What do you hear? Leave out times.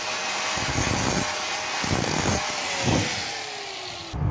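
Angle grinder with an abrasive disc grinding a steel piece clamped in a bench vise.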